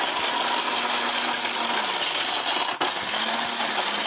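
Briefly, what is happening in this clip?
ORPAT mixer grinder running at full speed, with hard pieces of dried turmeric rattling in its stainless-steel jar as they are ground to powder.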